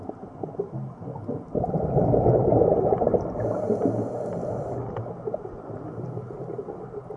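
Underwater sound of a scuba diver's breathing: a low rumbling gush of exhaled bubbles that starts abruptly about two seconds in and slowly fades, with a brief high regulator hiss in the middle.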